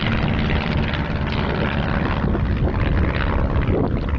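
Small single-engine propeller plane flying low past, its engine and propeller running steadily.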